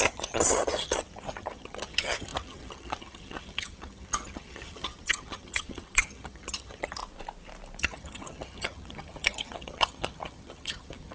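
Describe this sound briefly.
Close-miked eating of whole raw shrimp in spicy sauce: wet biting, crunching and chewing, a dense run of sharp crunchy clicks.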